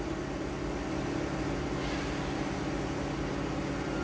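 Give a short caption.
Diesel engine of heavy logging equipment running steadily.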